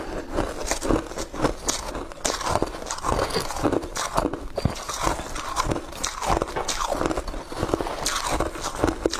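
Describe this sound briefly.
Shaved ice being bitten and chewed close to the microphone: a continuous run of crisp crunches in quick succession.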